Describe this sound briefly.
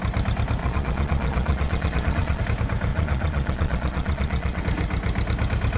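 SAME tractor's diesel engine running steadily at low revs with an even pulse, loud and close to the microphone.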